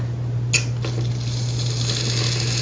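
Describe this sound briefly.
A few short squirts and clicks.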